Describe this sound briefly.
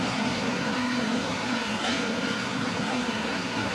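Steady hum and hiss of café machinery running.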